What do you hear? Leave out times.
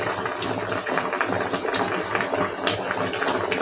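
A pot of meat and fish stock boiling on the stove: steady bubbling with many small pops.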